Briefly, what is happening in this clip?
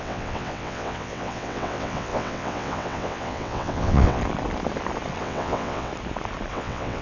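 Mallard duck call blown in hen-mallard quacks: a short run of about five.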